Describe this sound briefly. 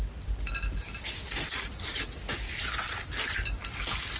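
Slime being worked and mixed in a container: a steady run of irregular sticky clicks and crackles, with now and then a clink of a utensil or dish.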